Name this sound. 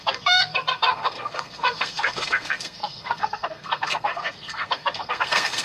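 rooster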